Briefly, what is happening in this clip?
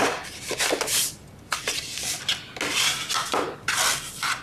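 Sheet of cardstock being folded along its score lines and pressed flat by hand on a cutting mat: a run of irregular papery rustles and scrapes.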